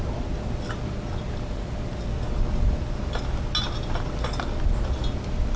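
A small bird at a metal tube seed feeder, making light clicks and taps as it pecks and grips: one click about half a second in, then a quick cluster about three and a half to four and a half seconds in. A low steady rumble runs underneath.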